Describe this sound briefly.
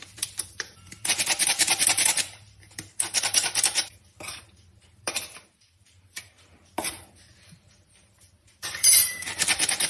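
Metal hand-operated flour sifter rattling in bursts of rapid clicking as flour and cocoa are sifted into a steel bowl. Between the bursts come scattered taps and scrapes of a spoon and the sifter against the bowl.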